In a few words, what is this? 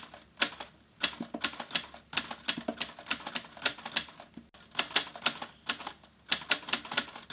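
book pages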